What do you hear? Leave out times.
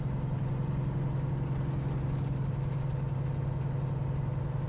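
Detroit Diesel engine of a Peterbilt 379 truck running at a steady speed, a constant low drone that holds unchanged throughout.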